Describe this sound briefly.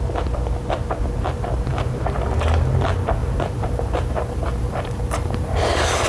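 Close-miked eating sounds of a person slurping and chewing instant noodles.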